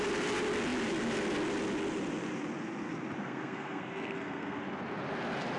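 A pack of pavement late model race cars running at racing speed, their V8 engines a loud, steady drone. It eases slightly around the middle and builds again near the end.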